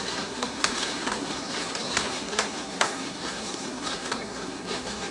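A spoon stirring salt water in a plastic container, making light, irregular clicks and scrapes against the sides.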